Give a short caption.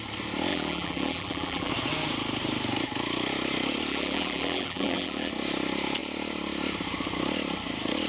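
Enduro motorcycle engine running steadily under throttle, with frequent knocks and clatter from the bike over rough trail.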